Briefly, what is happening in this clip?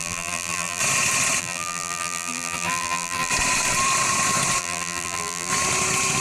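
Night ambience in vegetation.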